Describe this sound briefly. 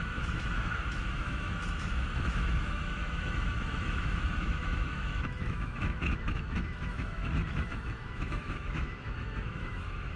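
Riding noise from a Yamaha NMAX 155 scooter at speed: wind rushing over the microphone, with the single-cylinder engine and belt drive running.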